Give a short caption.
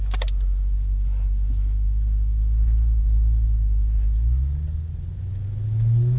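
A car driven on the road, heard from inside the cabin: a loud, low, steady engine and road rumble.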